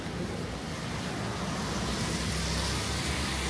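Street traffic on a rain-wet road: a motor vehicle's engine hum with tyre hiss, growing gradually louder.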